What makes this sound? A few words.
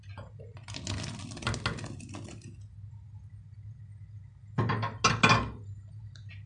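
glass dish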